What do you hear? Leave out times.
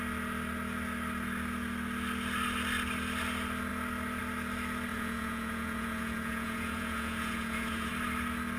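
ATV engine running steadily while riding, a continuous even drone.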